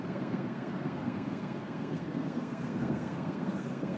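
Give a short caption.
Heavy timber boards knocking and clunking as they are handled and set in place.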